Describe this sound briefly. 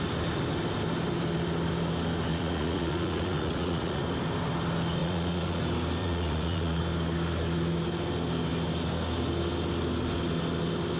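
Toro Groundsmaster 7210 zero-turn mower's diesel engine running steadily and loudly under mowing load, with the rotary deck's blades spinning, heard from the operator's seat.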